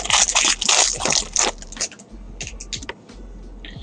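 Foil wrapper of a 2017 Topps Series 1 baseball card pack being torn open and crinkled by hand, a loud dense crackle for the first couple of seconds. A few soft clicks follow as the cards are handled.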